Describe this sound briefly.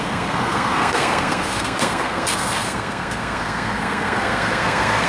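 Tennis rally.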